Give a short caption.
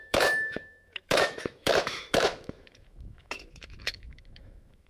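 Handgun fired in rapid strings of shots, pistol-competition style, with short pauses between the strings as the shooter moves and reloads. Now and then a steel target rings briefly after a hit.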